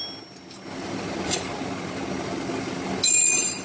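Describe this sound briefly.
Parts of a stainless-steel shavige press being handled and set down on a counter: a series of metal clinks and clatters, some ringing briefly.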